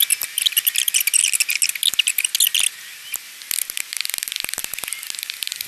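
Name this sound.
bird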